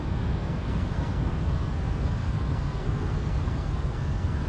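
A steady low rumble with no distinct events in it.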